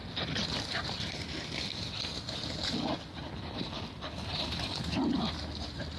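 Dogs playing chase, giving short low vocal sounds, the loudest about five seconds in.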